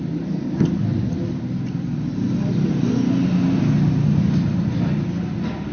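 A motor vehicle's engine rumbling, growing louder in the middle and then easing off as it passes, with a light click about half a second in.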